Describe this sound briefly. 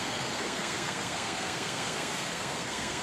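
Steady, loud rush of water going over Niagara's Horseshoe Falls, a dense even noise with no distinct events.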